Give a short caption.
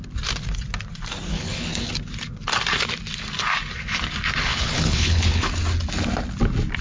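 Blue painter's tape being peeled and crumpled off a painted steel shipping-container door, with irregular tearing, rubbing and scraping and scattered small clicks.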